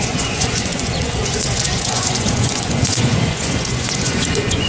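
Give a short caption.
Wet cast net being handled on muddy ground, with scattered clicks and light rustles as fish are picked from the mesh, and one sharper click late on. A low outdoor rumble runs underneath, with a few faint chirps.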